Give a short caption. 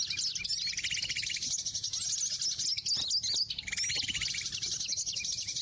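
Bird-lure recording of a noisy flock of small songbirds: a dense, loud, unbroken chorus of high, rapid chirps and twitters, with a lower note repeated in short series again and again beneath it.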